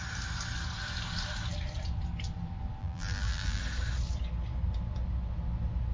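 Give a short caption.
Water running from a small washbasin tap into the basin in two short spells.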